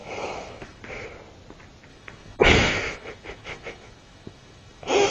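A person breathing and sighing softly, with a sudden louder breath about two and a half seconds in that fades away, and another near the end.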